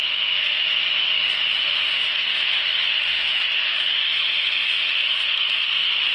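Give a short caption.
Power sander running with a purpleheart wood handle held against its spinning sanding disc, a steady abrasive rasping of wood being sanded to shape, over a faint constant motor whine.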